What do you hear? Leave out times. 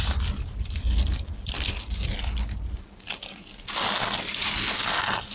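Hands crushing and rubbing a heap of dry carved soap shavings, giving a dense, irregular crunching and crackling.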